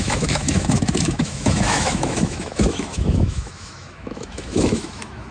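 A cardboard box being handled and rummaged through: irregular knocks, scrapes and rustling of cardboard, easing off in the last couple of seconds with a few more knocks.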